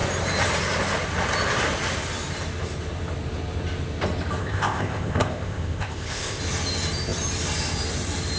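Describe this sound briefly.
Hitachi excavator's diesel engine running steadily while its demolition grab tears into the station building, with several bursts of crunching, scraping metal and falling debris.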